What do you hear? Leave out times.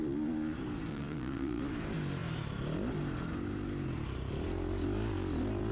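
GasGas MC 350F single-cylinder four-stroke motocross bike ridden hard, its revs climbing and dropping again and again with throttle and gear changes.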